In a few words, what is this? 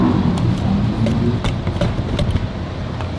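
whisk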